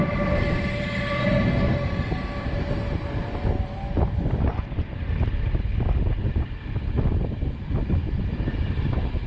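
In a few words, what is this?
passenger train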